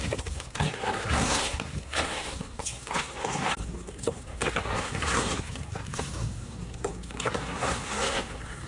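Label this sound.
mud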